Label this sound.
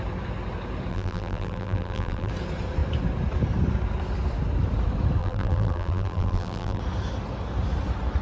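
truck engine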